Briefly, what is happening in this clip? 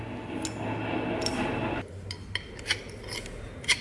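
Handheld rotary tool grinding a small brass knife guard, a dense rasping buzz whose pitch sinks slowly as it runs. Later, metal parts clink and scrape as they are handled, with a few sharp clicks.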